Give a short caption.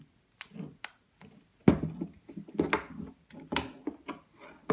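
Lego Technic plastic parts clicking and rattling as they are handled and pressed together, in three bursts separated by quiet gaps.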